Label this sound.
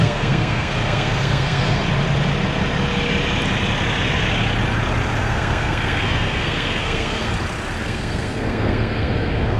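semi truck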